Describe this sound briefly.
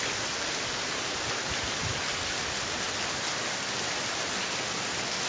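Heavy rain pouring steadily.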